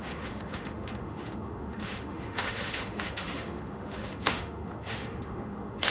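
Clear plastic bag crinkling and crackling in irregular bursts as a Bengal cat bites and kicks at it, with sharper crackles about four and five and a half seconds in.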